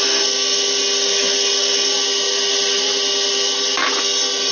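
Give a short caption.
Wood lathe running while a hand-held turning tool cuts the spinning wooden spindle: a steady hiss of cutting over the motor's even hum, starting abruptly.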